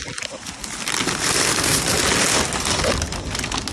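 Plastic takeout bag rustling and crinkling as it is pulled out of an insulated delivery bag and set down. The rustle starts about a second in, with its loudest crackle just past the middle.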